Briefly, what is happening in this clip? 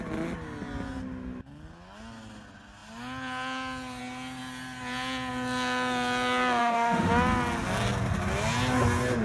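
1998 Ski-Doo 583 snowmobile's two-stroke twin engine revving hard, its pitch climbing and falling again and again as the sled is ridden and jumped through the snow.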